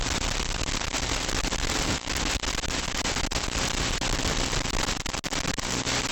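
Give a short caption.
Tiny Whoop micro quadcopter's motors and propellers buzzing in flight, picked up close by its onboard camera microphone as a loud, steady, distorted noise.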